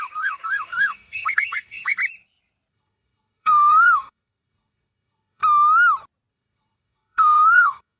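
Asian koel calling: a fast run of short, rising whistled notes, then after a pause single rising-and-falling whistled calls repeated about every two seconds.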